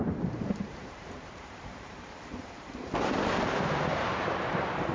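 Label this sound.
thunder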